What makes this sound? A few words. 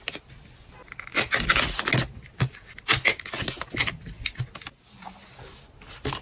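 plastic bag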